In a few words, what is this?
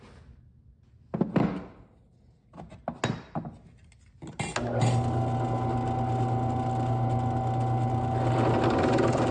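drill press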